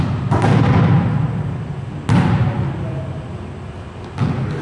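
A volleyball being struck during play, a few sharp hits about two seconds apart, the loudest about half a second in, each ringing out in the gymnasium's echo.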